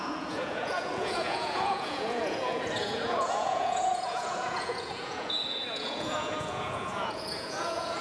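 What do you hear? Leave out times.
A basketball game in an echoing gym: the ball bouncing on the hardwood court, many short sneaker squeaks, and indistinct players' voices calling out.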